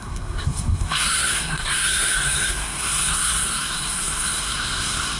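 Cordless drill spinning a kite-line reel to wind in the line: a steady motor whine that starts about a second in, dips briefly midway, and stops with a click near the end.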